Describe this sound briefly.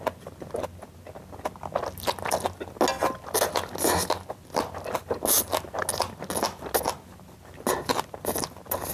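Close-miked wet, crunchy chewing of saucy black-bean noodles with green onion kimchi and fried egg, with many small crackling bites.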